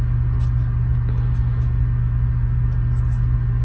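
Steady low hum with a few faint clicks from a snap-on phone bumper case being pried off the phone.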